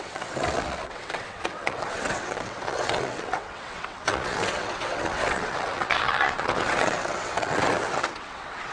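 Skateboard wheels rolling and carving on a wooden mini ramp, with several sharp clacks of trucks and board hitting the coping.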